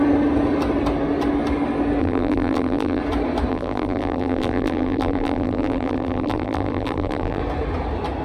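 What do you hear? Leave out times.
O gauge model diesel locomotive and its coaches running on track: a steady motor hum with many sharp clicks from the wheels crossing rail joints.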